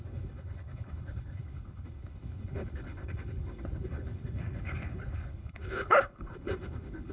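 A dog panting steadily, with one loud, short cry about five and a half seconds in.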